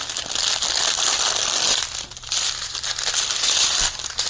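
Small plastic bags of diamond painting drills crinkling as they are handled. The rustling is continuous for about two seconds, then comes in shorter bursts.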